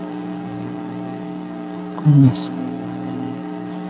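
Low, steady electrical hum with a stack of even tones, broken a little over two seconds in by a brief, short voice sound.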